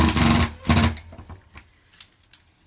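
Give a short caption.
Cordless drill-driver running at speed, driving a screw into a uPVC door frame to fix a new hinge.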